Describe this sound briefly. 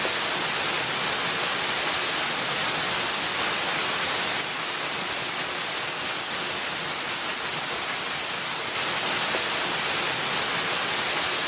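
Waterfall: a steady rush of falling water with no distinct splashes or tones.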